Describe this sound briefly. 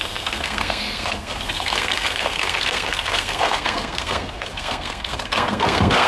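Crinkling and crackling of an inflatable sleeping pad's nylon fabric as it is handled at the valve: a dense, irregular run of small rapid clicks.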